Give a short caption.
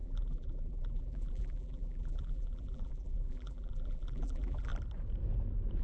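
Steady low rumble of a car rolling slowly over a rough, rocky landslide road, with scattered small crunches and ticks of gravel under the tyres.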